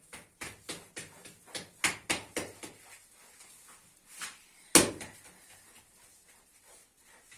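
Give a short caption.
Hands patting and slapping a large round of flatbread dough stretched over a baker's cushion.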